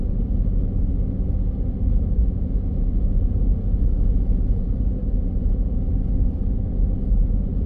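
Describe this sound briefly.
Steady low rumble of a car driving on a paved road, heard from inside the cabin, with a faint steady engine hum.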